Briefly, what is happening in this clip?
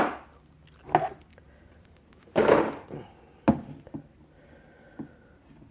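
Stiff clear plastic packaging tray crackling and scraping in a few short bursts as a large vinyl figure is pulled free of it, with sharp knocks of hard vinyl on a wooden tabletop as the figure is set down.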